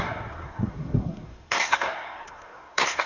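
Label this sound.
pistol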